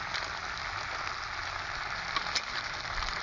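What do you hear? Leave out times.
Snails and greens sizzling as they stir-fry in a pan, with a steady hiss.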